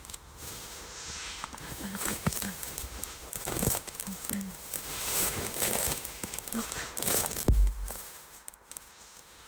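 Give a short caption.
Dry pine-needle litter rustling and crackling while a bolete mushroom is handled and cut with a small folding knife.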